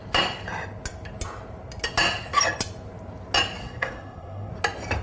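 Steel knife and fork clinking on a ceramic plate while slicing cooked octopus into small pieces. About half a dozen sharp clicks come at irregular intervals as the blade cuts through and strikes the plate.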